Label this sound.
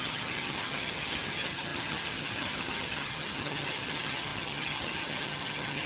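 freight train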